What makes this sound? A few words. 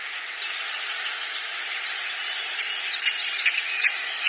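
reed warbler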